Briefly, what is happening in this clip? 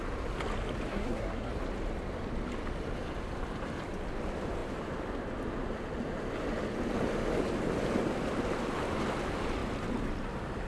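Breaking surf and wind on the microphone, with a single Yamaha 300 outboard on a Contender center-console boat running as the boat crosses the rough inlet chop.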